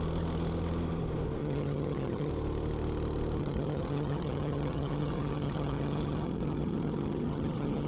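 Go-kart's small petrol engine running hard under load, heard from the driver's seat, its note holding fairly steady.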